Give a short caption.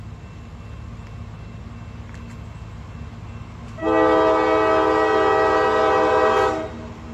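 CSX freight diesel locomotive's multi-tone air horn sounding two long blasts.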